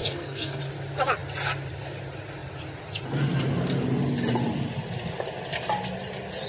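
Scattered light metallic clicks and taps from tools and parts being handled during truck differential repair, over a steady low hum.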